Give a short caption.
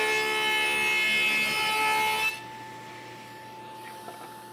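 Table saw with a quarter-inch dado blade cutting a dado in a half-inch oak board: a steady whine with many overtones.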